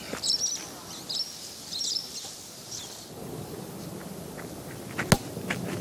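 A single sharp thud of a boot kicking an Australian rules football about five seconds in, after a few seconds of footsteps on the grass during the run-up. Birds chirp in the first half.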